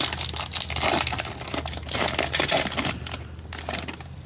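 Foil trading-card pack wrapper crinkling and tearing as it is ripped open and pulled off the cards, a dense crackle that thins out over the last second or so.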